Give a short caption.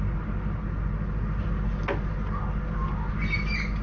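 Handling noises as the rear differential's magnetic drain plug is taken off and wiped with a cloth.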